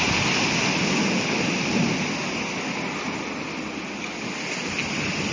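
Surf breaking and washing over a rocky shore, with wind gusting on the microphone.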